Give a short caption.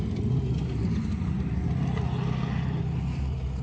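Dune buggy engine running as it drives off across the sand: a steady low drone.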